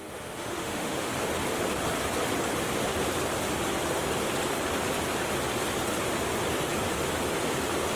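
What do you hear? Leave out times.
Brook cascading over rocks.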